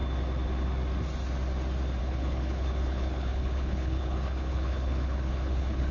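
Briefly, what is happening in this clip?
Concrete mixer truck's diesel engine running steadily, driving the turning drum as it discharges concrete down the chute.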